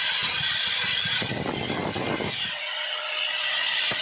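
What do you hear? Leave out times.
Electric angle grinder running with an abrasive disc, grinding the slotted end of a metal tube. The grinding noise swells each time the tube is pressed on and eases between passes, several times over.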